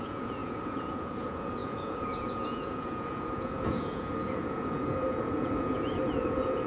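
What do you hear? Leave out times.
Small electric motor of a 1:18 scale RC model Solent-class lifeboat whining steadily, growing louder as the boat comes closer across the water.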